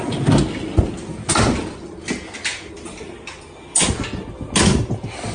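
A metal tilt fridge slide by RV Storage Solutions being unlatched and pulled out, carrying a loaded portable fridge: sharp metal clunks about half a second, one, three and a half and four and a half seconds in, with a sliding noise between them.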